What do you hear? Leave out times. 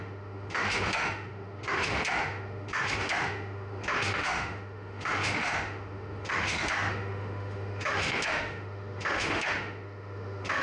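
Brush tufting machine running, its head driving tufts of bristles into a drilled wooden brush block.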